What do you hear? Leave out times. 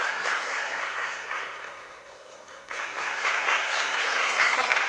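Audience applauding.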